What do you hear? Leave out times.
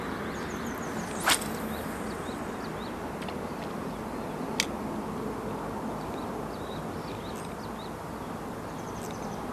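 Steady outdoor hiss of river ambience.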